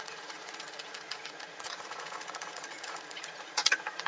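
Rapid small clicks and taps of a screwdriver and hands working the lid screws of a plastic project box, with a sharper cluster of clicks about three and a half seconds in.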